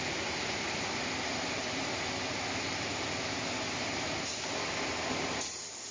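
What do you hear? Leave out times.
Automatic finger-joint shaper line running: a steady machine hum with a few sharp knocks.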